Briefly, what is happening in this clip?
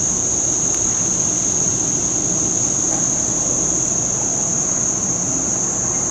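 Cicadas buzzing in a loud, steady, high-pitched drone that holds without a break.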